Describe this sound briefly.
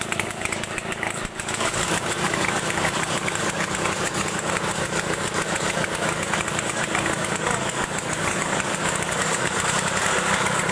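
Small engine driving a chain-driven well-boring rig, running steadily.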